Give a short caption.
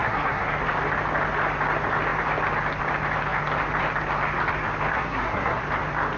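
Audience applauding.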